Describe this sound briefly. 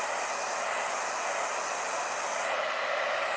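Hand-held hair dryer blowing steadily over wet poured acrylic paint.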